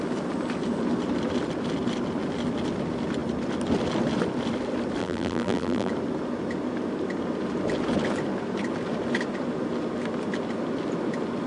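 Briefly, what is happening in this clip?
Steady engine and road noise inside a moving car's cabin, an even low drone with scattered light clicks.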